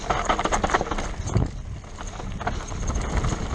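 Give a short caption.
Mountain bike riding fast down a rough dirt and stone trail: tyres rolling and crunching over the ground.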